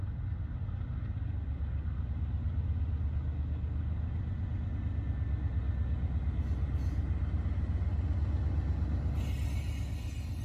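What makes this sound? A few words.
freight train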